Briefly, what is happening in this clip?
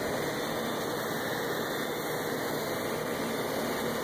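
A 500 hp DC motor running steadily under load test, drawing about 660 amps of armature current: an even, unbroken rushing noise with a faint steady low tone.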